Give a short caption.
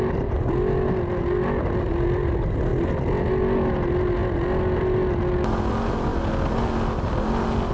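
Trophy Truck's V8 engine running hard at speed off-road, its note dipping and climbing again several times with lifts and shifts, over the rumble of tyres on dirt.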